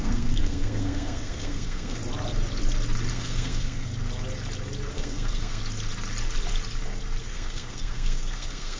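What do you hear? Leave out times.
Water running and splashing at a kitchen sink, with faint clatter of things being handled at the counter.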